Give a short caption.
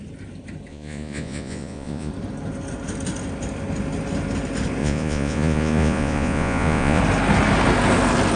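Diesel farm tractors driving past one after another on a gravel track: engines running, tyres crunching on the gravel, with knocks and rattles.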